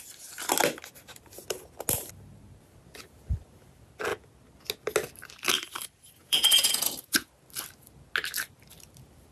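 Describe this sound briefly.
Hands handling glossy slime and a hard plastic toy container, making irregular crackles, clicks and small squishes.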